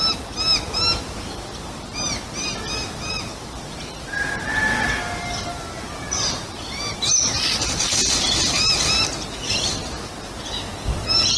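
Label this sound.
bird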